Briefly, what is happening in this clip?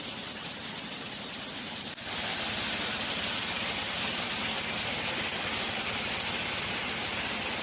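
M-sand washing plant running: a bucket-wheel sand washer and a vibrating dewatering screen with its vibrator motors, with wet sand slurry and water pouring through.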